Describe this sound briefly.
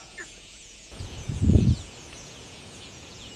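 Many small birds twittering together, a steady chorus of quick high chirps.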